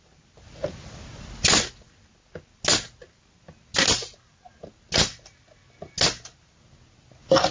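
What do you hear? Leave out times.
Nail gun firing into wooden boards.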